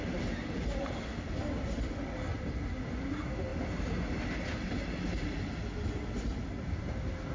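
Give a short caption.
DB class 146 electric locomotive pulling double-deck regional coaches slowly past the platform.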